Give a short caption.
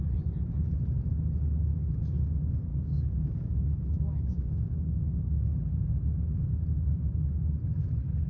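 Steady, loud, deep rumble of an Airbus A350-900's Rolls-Royce Trent XWB engines at takeoff power, with runway rumble, heard from inside the passenger cabin during the takeoff run.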